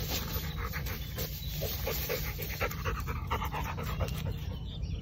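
A dog panting, faint and quick, in an even rhythm.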